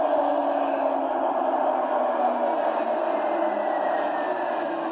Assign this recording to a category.
Sound effects > Vehicles